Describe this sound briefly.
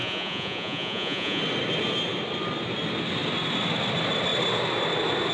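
Jet airliner engines.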